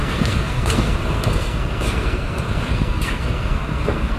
mettmann, orthsgasse, schritte
schritte auf stufen in enger altertümlicher gasse
- soundmap nrw
project: social ambiences/ listen to the people - in & outdoor nearfield recordings